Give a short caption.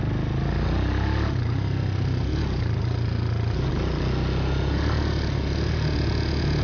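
Italika 200 cc motorcycle's single-cylinder engine running under way, its pitch climbing and dropping several times as the rider accelerates, shifts and eases off.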